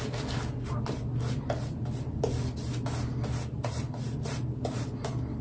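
Omega boar-bristle shaving brush face-lathering shaving soap on a bearded face: faint, irregular bristly rubbing and scrubbing with small clicks.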